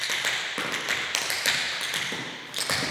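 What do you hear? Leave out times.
Tap-dance footwork: shoes striking hard ground in quick rhythmic runs of sharp taps and heel thumps.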